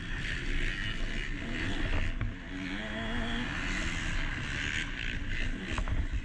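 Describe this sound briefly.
Motocross bike engine running hard, its pitch rising again and again as the throttle opens and the gears change, picked up by an onboard GoPro along with a steady rush of noise.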